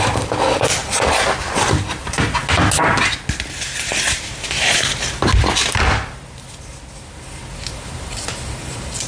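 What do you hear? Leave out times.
Cardboard box and paper inserts being handled: a run of rustling, scraping and knocking.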